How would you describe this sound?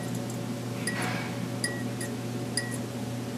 Sound effects > Other mechanisms, engines, machines
Lights Flickering and Distant Machinery
Lights flickering in hallway with distant thuds and machinery Sound is my own, recorded on an iPhone 12